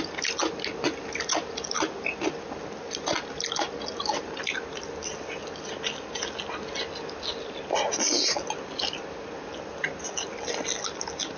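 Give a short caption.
Close-miked eating sounds.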